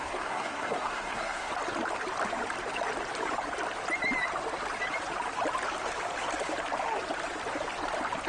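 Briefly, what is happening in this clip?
Shallow stream running over rocks, a steady trickling and burbling.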